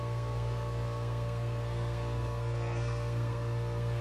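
Steady low electrical hum, mains hum with a few steady higher tones over it, and no distinct events.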